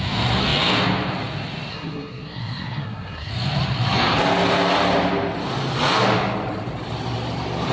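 Monster truck engine revving hard in four loud swells over a steady low engine note.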